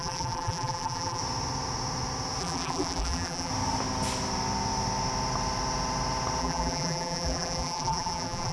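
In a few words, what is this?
machinery hum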